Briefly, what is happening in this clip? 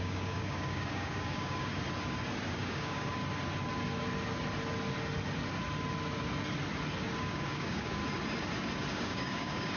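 Multi-functional panel edge milling and sanding machine running with a wooden panel feeding through.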